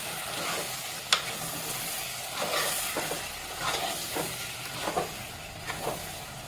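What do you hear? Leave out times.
Chicken pieces sizzling in hot masala in an aluminium pot while a steel spoon stirs and scrapes them.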